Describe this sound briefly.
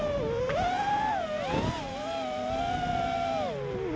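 Electric motors and propellers of an FPV quadcopter drone whining in flight. The pitch swings up and down constantly with the throttle, dipping sharply a few times.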